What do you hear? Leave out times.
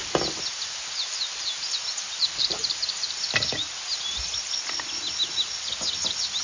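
Outdoor ambience: small birds chirping in quick series of short high notes over a steady high hiss, with a few soft low thumps.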